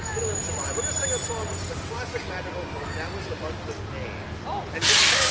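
Low murmur of people talking, then near the end a sudden loud hiss lasting under a second.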